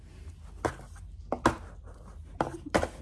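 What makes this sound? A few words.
cat toy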